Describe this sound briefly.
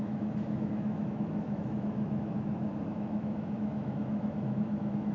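Jewelry laser welding machine powered on and standing by, giving a steady hum with one strong low tone.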